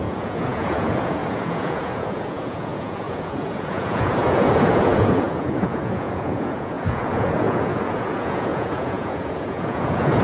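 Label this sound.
wind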